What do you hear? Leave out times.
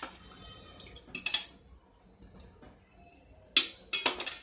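Metal spoon clinking against metal cookware in three short clusters of sharp, ringing clinks, as spoonfuls of cooking oil are measured into a frying pan.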